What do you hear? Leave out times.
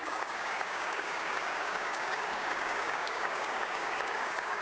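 Large seated audience applauding.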